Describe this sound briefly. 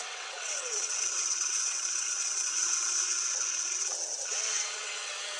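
Electric motors and gearing of a toy RC excavator whining as it swings and works its boom and arm.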